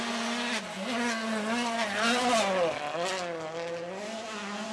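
Rally car passing at speed on a gravel special stage. The engine note rises and falls sharply with throttle and gear changes and is loudest about halfway through, then breaks off abruptly near the end.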